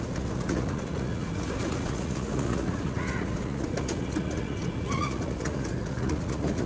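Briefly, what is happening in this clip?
A flock of feral pigeons cooing, with wings flapping now and then and a few short higher chirps.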